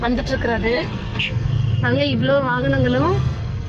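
A person talking over the low rumble of vehicle engines and road traffic.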